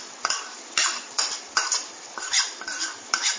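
A spoon scraping and knocking against a bowl to empty poppy-seed paste into a pan: about a dozen sharp knocks and scrapes at uneven intervals.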